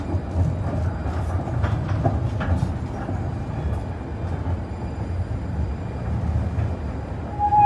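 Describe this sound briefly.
Two-car Siemens light-rail train running slowly past and pulling away round curved track.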